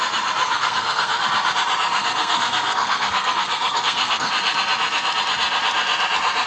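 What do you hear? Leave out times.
Model freight train running along the layout track: a steady running noise with a rapid, even clicking of wheels over the rail joints.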